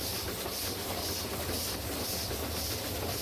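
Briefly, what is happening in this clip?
Narrow-gauge steam train heard from aboard while it runs: a steady rumble and running noise from the carriage and wheels.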